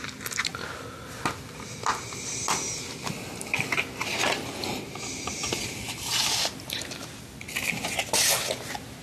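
Hands handling a plastic 4K Blu-ray case and its cardboard slipcover: a few sharp plastic clicks about one to two seconds in, as the case is shut, then scattered scraping and rustling of cardboard and plastic.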